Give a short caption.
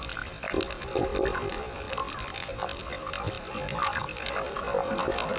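Underwater sound picked up by a camera submerged over a coral reef: scattered clicks and crackles over a faint steady hum and a low rumble.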